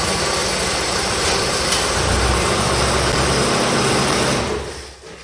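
Toyota Carina TA60's engine idling steadily, swelling a little about one and a half seconds in, then switched off near the end, followed by a single knock.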